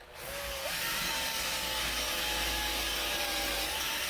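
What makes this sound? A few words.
cordless drill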